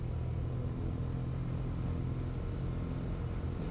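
Motorcycle engine running at a steady cruise, heard from on board as an even low drone with wind and road noise over it.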